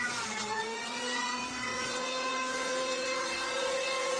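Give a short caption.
A power tool working wood: its motor whine dips repeatedly as it bites into the timber.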